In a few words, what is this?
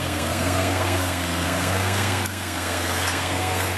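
truck engine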